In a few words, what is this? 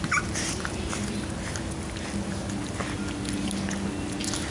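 puppy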